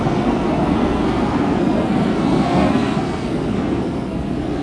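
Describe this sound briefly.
Ocean surf breaking and rushing, with wind noise on the microphone.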